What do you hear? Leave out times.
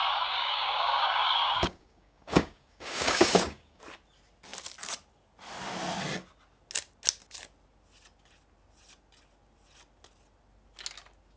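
Sharp plastic clicks, snaps and short rustles from unboxing and handling the DX Valvarusher toy sword.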